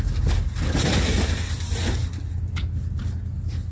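Packaged groceries being handled: a loud rustle about a second in and a few light knocks, over a steady low rumble.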